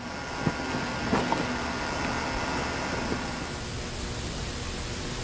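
Steady background hiss with a faint hum running under it, and no clear distinct event.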